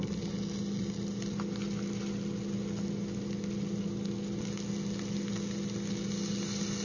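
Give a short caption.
Chikuwa and green pepper sizzling in sesame oil in a small square frying pan, with a steady hum underneath.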